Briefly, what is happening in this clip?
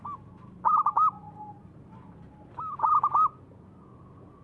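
Zebra dove (perkutut) cooing.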